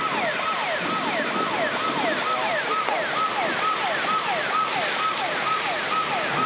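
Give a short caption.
Emergency vehicle siren in a fast yelp.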